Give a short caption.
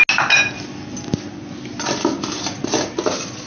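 Glass bowls clinking against a mixer-grinder jar as spice powders are tipped in.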